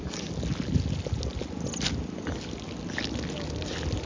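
Wooden chopsticks stirring and lifting saucy instant noodles in an aluminium pan: wet stirring sounds with scattered light clicks, several times a second.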